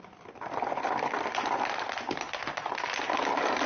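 A trayful of plastic balls, small table-tennis balls and larger black balls, poured onto a net, clattering and bouncing in a rapid, dense patter that starts about a second in and keeps going.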